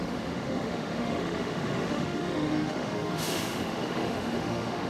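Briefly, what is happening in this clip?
Amtrak Amfleet passenger coaches rolling slowly past: a steady rumble of steel wheels on rail, with thin, faint wheel squeals now and then.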